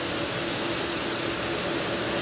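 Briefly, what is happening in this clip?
Bridge-type granite edge cutting machine (SVM-1000) running with a steady, loud hiss.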